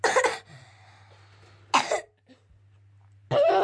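Two short, sharp puffs of breath, like coughs, about two seconds apart, then a louder pitched sound lasting about half a second near the end.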